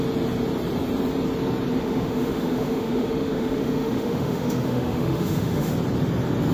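Victory Sweepers Mark III street sweeper running while it sweeps, heard from inside the cab: a steady drone of engine and sweeping gear with a constant hum.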